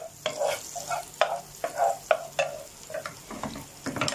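Wooden spoon stirring a piece of butter around a non-stick pot, tapping and scraping about twice a second, over butter sizzling as it melts in the hot pot.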